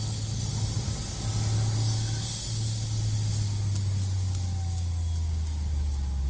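Toyota GR Yaris's turbocharged 1.6-litre three-cylinder with an Eventuri intake and HKS Hi-Power Spec-L II exhaust, heard from inside the cabin with a window slightly open. A steady low drone whose pitch sinks slowly in the second half, with a few faint sharp ticks later on.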